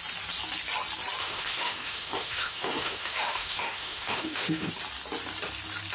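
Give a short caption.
Chopped onions sizzling in hot oil in a kadai.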